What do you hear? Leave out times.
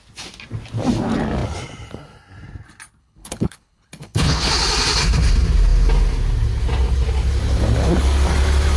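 Datsun L28 fuel-injected straight-six starting from cold.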